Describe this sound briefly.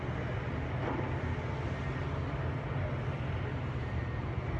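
Steady drone of crawler bulldozers' diesel engines working.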